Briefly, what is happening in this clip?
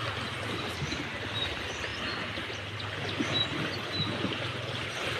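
Shoreline wash: small waves lapping against a concrete sea wall beside a rubble beach, a steady watery hiss.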